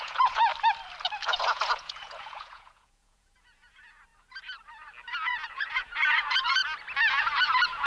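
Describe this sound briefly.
Greater white-fronted geese calling.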